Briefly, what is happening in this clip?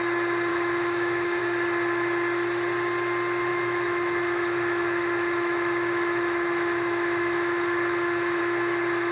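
Shop vac running steadily with a constant high whine as its hose nozzle sucks up a pile of sawdust through a Dust Deputy cyclone.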